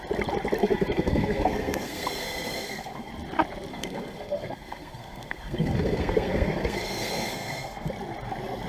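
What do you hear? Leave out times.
Scuba diver breathing through a regulator underwater.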